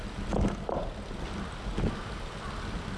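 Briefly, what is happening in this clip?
Urban street ambience: a steady low rumble.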